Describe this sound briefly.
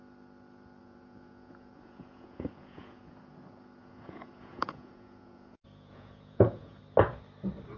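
Small wooden blocks being handled and set down on a wooden workbench: scattered knocks and clicks.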